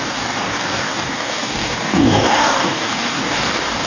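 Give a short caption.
Raw chicken pieces going into hot oil and masala in an iron wok, sizzling steadily.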